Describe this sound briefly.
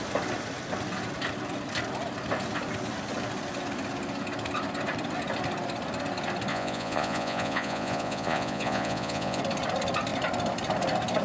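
Antique Sandusky tractor's engine running as the tractor is driven along, a steady, rapid rattling beat that grows a little louder as it comes closer.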